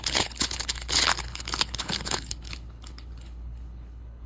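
Silver foil wrapper of a Topps baseball card pack crinkling and tearing as it is ripped open by hand. The crackles are sharp and loud for the first two and a half seconds, then die down.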